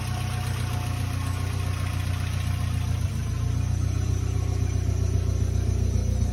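Ford Sierra RS Cosworth's turbocharged 2.0-litre four-cylinder engine idling steadily.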